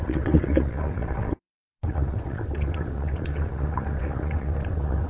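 Engine coolant draining out of a disconnected heater hose into a drain pan: a faint, steady trickle with a few small clicks. The sound drops out completely for about half a second near the start.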